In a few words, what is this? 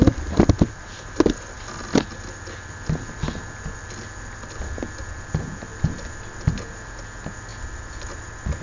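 knocking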